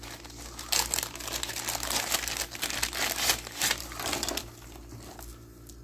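Clear plastic bags crinkling and rustling as wired cables are handled and pulled out of them. The rustling comes in busy bursts from about half a second in, then grows quieter near the end, over a low steady hum.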